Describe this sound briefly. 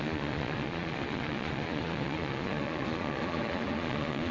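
Houfek Buldog 5 RC wide-belt sanding machine running: a steady, loud mechanical hum and rush with a few faint steady tones, unchanging throughout.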